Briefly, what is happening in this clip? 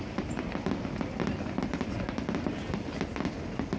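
Fireworks display.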